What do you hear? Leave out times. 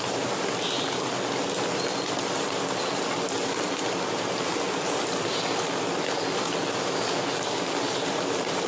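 Steady rain falling on forest foliage, with many separate drips.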